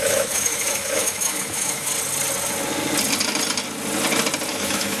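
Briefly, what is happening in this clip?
Curved Korpro coring knife on a Oneway coring system cutting deep into a wooden bowl blank spinning on a lathe: a loud, steady cutting noise as chips stream out, with the core close to parting from the blank.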